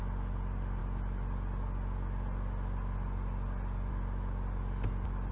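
Steady low electrical hum with a background hiss, and a faint single tick about five seconds in.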